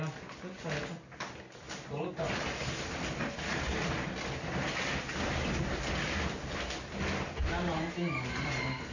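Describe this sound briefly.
People talking in a small room, with rustling and bumps as large woven plastic storage bags are moved and lifted.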